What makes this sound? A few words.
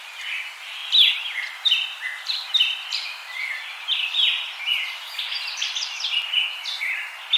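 birds; toy truck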